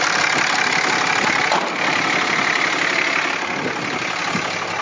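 A 6.7-litre Cummins turbo diesel idling steadily with its typical diesel clatter, with a single light click a little under two seconds in.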